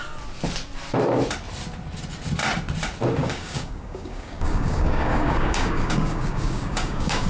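Knocks and clatter of objects being handled and set down on a wooden workbench, with a few separate sharp knocks in the first half and a stretch of continuous rubbing and scraping from about halfway.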